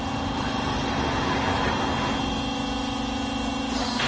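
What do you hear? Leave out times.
Plywood veneer plate assembly machine running with a steady hum. Sharp mechanical clacks come at irregular intervals, about half a dozen of them.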